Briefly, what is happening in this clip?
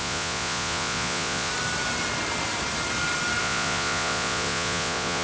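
Steady hiss with the faint, distant whine of a GMP King Cobra radio-controlled model helicopter's engine flying overhead, coming and going in two stretches.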